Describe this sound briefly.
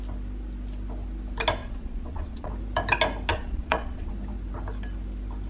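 A metal spoon clicks against a glass bowl while seasoning is mixed into raw chicken.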